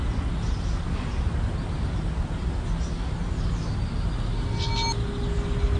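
A steady low rumbling noise. About four and a half seconds in, a short high whistle-like tone sounds and a steady mid-pitched hum begins and carries on.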